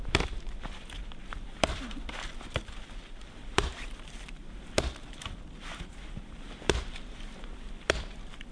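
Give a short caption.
Hatchet chopping a dead branch into firewood lengths.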